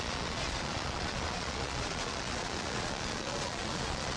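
Steady rain falling on leafy trees and a paved street: an even, unbroken hiss.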